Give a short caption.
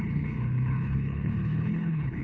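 Motorcycle engine running on the road with steady wind rush.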